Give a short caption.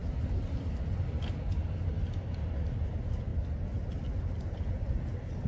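Steady low rumble of motor vehicles, without clear pauses or changes.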